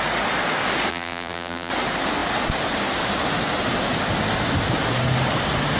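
Steady rush of a fast, muddy flood torrent, with one brief click about two and a half seconds in.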